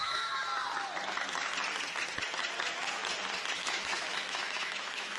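Spectators clapping after a table tennis rally, with a shouted cheer fading out about half a second in.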